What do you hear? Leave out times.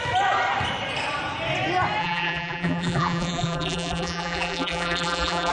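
Basketball game sounds in a gym hall: a basketball repeatedly bouncing on a hardwood court, many short high squeaks from sneakers on the floor, and indistinct shouts from players and the bench, all echoing in the hall.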